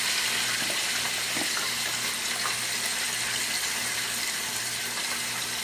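Hot oil bubbling and sizzling steadily in a deep pot as battered chicken wings deep-fry.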